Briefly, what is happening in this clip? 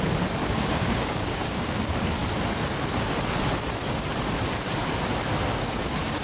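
Heavy thunderstorm rain pouring steadily.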